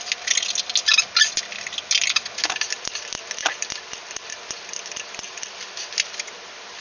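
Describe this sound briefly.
Hand ratchet clicking in short runs, with small metal clinks, as the bolts of a Subaru EJ255 engine's timing-belt backing plate are backed out by hand rather than with an impact gun.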